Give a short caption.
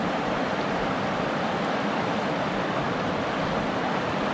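Shallow mountain river rushing steadily over rocks.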